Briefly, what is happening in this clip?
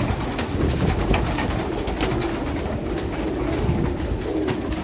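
Domestic pigeons cooing steadily inside a loft.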